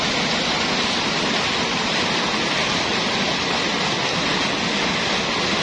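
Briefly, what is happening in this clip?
Pumped canal water gushing steadily from a large outlet pipe and splashing into a concrete tank, a loud, even rush.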